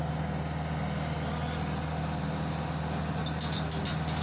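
Skid-steer loader's diesel engine running steadily with a low, even hum, with a few sharp clicks near the end.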